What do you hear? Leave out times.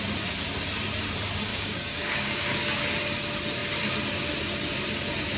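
Plastic granulating line running: a sound-insulated SHINI SG-4390 granulator grinding conveyor-fed plastic parts, with its air-conveying dust separator, heard as a steady rushing hiss.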